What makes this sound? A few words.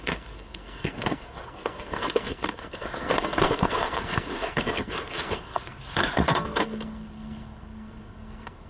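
VHS cassettes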